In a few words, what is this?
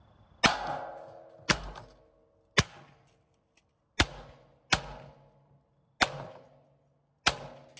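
rifle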